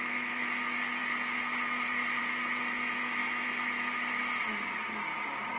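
Electric motor of a 1 hp Russian-made aluminium water pump running dry with a steady hum. About four seconds in it is switched off and winds down with falling pitch. Running dry this way is, by the seller's account, its normal sound.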